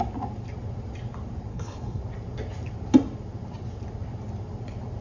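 Small plastic clicks and taps as the cap of a large plastic water bottle is opened and the bottle is handled and raised to drink, with one sharper knock about three seconds in. A steady low hum underneath.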